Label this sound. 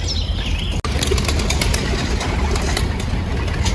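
pigeon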